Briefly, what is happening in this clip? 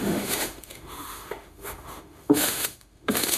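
Tissue paper rustling and crinkling as it is folded back inside a shoe box.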